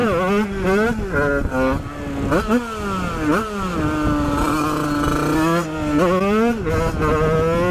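HM dirt bike's tuned two-stroke engine, fitted with a TPR 76 cylinder kit and a Yasuni R4 exhaust, revving hard under acceleration. The pitch climbs and drops back several times as it is shifted up through the gears, holds steady about halfway through, then rises again near the end.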